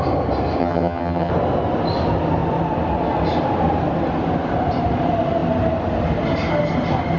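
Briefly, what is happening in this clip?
Beijing Subway Line 9 electric metro train pulling into an underground station and slowing, with a steady rumble of wheels on rail and a motor whine that falls in pitch as it brakes.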